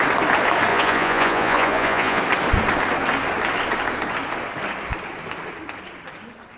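Audience applauding, many hands clapping densely, fading out over the last few seconds.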